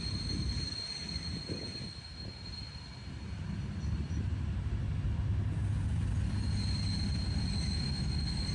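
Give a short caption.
NOHAB diesel-electric locomotive running past close by.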